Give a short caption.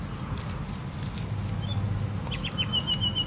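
Small birds chirping in many short, high calls, with one brief rapid trill early on, over a steady low hum.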